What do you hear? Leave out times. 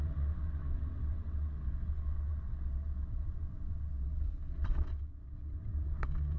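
Subaru Impreza WRX STI's turbocharged flat-four heard from inside the cabin at track speed, revving up and easing off again and again through the gears over a heavy rumble of cabin and road noise.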